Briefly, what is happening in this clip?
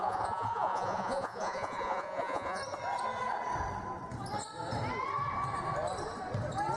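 Basketball bouncing on a hardwood court during play, with players' shoes and movement, in the echo of a large sports hall.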